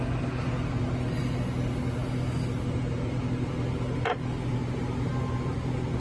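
A steady low electrical hum, with one sharp click about four seconds in as a metal dab tool knocks against glass while concentrate is scooped from a small jar.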